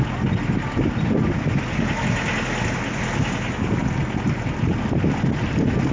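A car driving along a wet road, heard from inside the cabin: a steady low rumble with many irregular low thuds, and a rise of tyre hiss in the middle.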